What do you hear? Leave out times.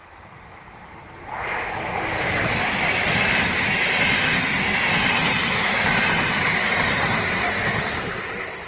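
Double-deck electric multiple unit passing close by at speed.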